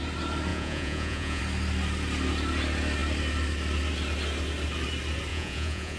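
A motor vehicle's engine running steadily as a low hum, growing louder to a peak about halfway through, then easing off a little.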